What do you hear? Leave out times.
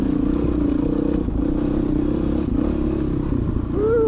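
Dirt bike engine running steadily at trail-riding pace.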